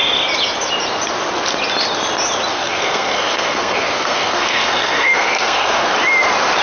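Wind in pine trees, a steady hiss, with several small birds singing and calling over it: quick chirps and whistled notes, and in the second half a short rising-and-falling note repeated about once a second.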